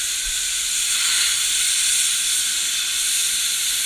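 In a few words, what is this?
plasma cutter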